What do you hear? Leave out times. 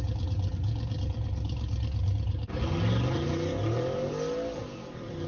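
Duramax turbodiesel pickup engine heard from inside the cab.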